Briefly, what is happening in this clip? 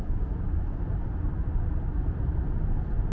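Taxi driving at highway speed, heard from inside the cabin: a steady low rumble of road and engine noise.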